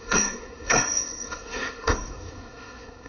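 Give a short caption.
About six sharp metallic clinks at irregular intervals, some with a brief high ring. This is metal suspension hardware knocking together as a nut is put on by hand.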